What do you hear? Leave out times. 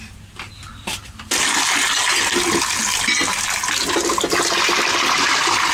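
Water from a hand pump gushing into a metal wok.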